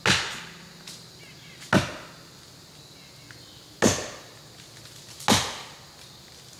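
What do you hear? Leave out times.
Axe chopping into a dead standing tree being felled.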